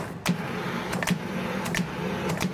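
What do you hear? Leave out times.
High-pressure drain jetter running steadily while its hose works inside a blocked drain, with sharp knocks and clicks as the hose is pushed and pulled. The hose keeps catching where the drain pipe has shifted, a sign of a displaced drain that needs repair.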